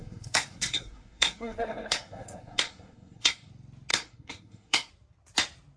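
Hand hammer striking a red-hot axe head on a small steel post anvil: about ten sharp metallic blows at a steady pace, roughly one every two-thirds of a second, as the hot steel is forged into shape.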